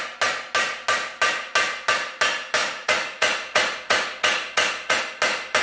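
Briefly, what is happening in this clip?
Hand hammer beating the edge of a sheet-steel panel over a clamped angle-iron straight edge, folding it into a rolled edge.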